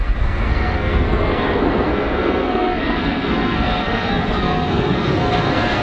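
Jet engines of a four-engined Airbus A340 at take-off thrust as it climbs out low overhead: a steady loud rush of engine noise, with thin whining fan tones running through it.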